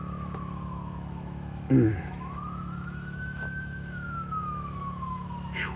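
An emergency-vehicle siren in a slow wail, its pitch falling, then rising over about two seconds and falling again more slowly. Under it runs a steady low hum.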